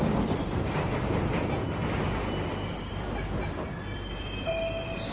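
Subway train running, heard from inside the car: a steady rumble and rattle, with thin, high wheel squeals coming and going.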